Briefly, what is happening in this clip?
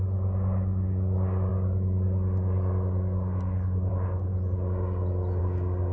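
Steady low engine drone, holding one pitch throughout, with a few faint bird calls over it.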